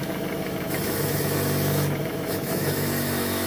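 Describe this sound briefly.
Bench grinder motor running steadily with a wire wheel spinning on its spindle.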